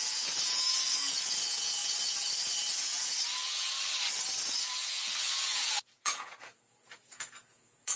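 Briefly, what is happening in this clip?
Angle grinder with a cut-off disc cutting through a steel rod. The motor's whine sags in pitch as the disc bites and recovers as it eases off.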